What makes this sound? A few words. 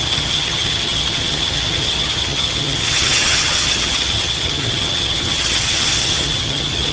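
beaver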